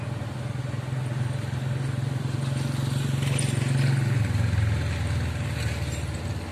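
Steady low diesel engine hum from the stationary passenger train, swelling louder around the middle and dropping in pitch about four and a half seconds in.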